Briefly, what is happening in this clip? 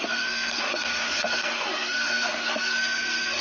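Corded Shop-Vac wet/dry vacuum running steadily as its nozzle is worked over a carpeted car floor mat: a whistle of air at the nozzle wavers up and down as it moves, with many small clicks of dirt pulled up the hose.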